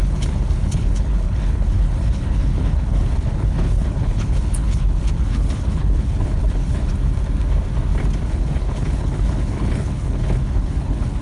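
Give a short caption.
A vehicle driving uphill on a snowy road, heard from inside the cab: a steady low rumble of engine and tyres.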